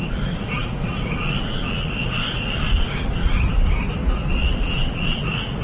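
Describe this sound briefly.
A dense night chorus of small calling animals: many rapid, pulsed calls overlap without a break.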